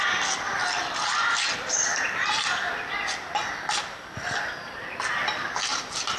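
Metal spoon stirring and scraping a wet shikakai and hibiscus powder paste in a steel bowl, giving faint, irregular clicks and scrapes.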